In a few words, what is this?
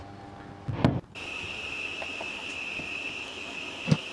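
drill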